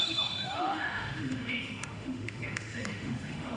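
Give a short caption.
Basketball being dribbled and bounced on a hard court during a game, under continuous shouting and chatter from players and spectators.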